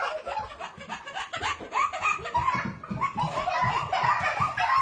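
A toddler laughing hard in quick, repeated bursts.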